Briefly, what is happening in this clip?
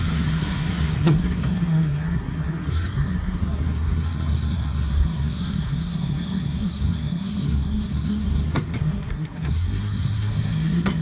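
VW LT 4x4 van's engine pulling under load on a sandy off-road climb, its revs rising and falling several times.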